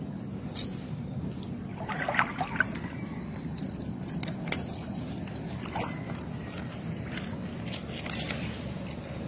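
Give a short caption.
Canal water lapping and trickling around a foam surfboard as it is towed along, over a steady low rumble. Scattered light clicks and a few brief high tinkles come through.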